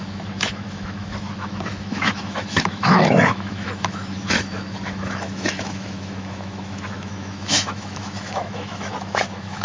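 Two dogs play-wrestling, not really fighting, making short vocal sounds throughout, with one louder, longer outburst about three and a half seconds in. A steady low hum runs underneath.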